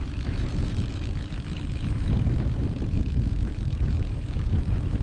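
Outboard motor running steadily at trolling speed.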